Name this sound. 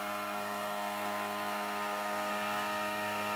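electric hum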